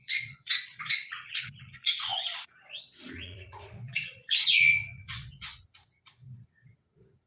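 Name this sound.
bird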